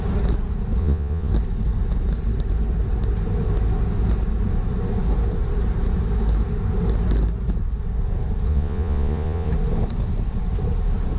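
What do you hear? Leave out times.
Wind rushing over a bike-mounted action camera's microphone at racing speed: a loud, steady rumble, with scattered clicks and rattles through it.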